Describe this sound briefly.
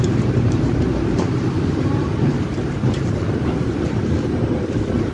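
Steady low outdoor rumble of street traffic and wind on the microphone, with a few faint clicks.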